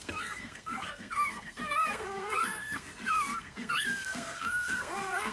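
A litter of newborn golden retriever puppies squeaking and whimpering while they nurse. The squeaks are many, short and overlapping, gliding up and down, several a second.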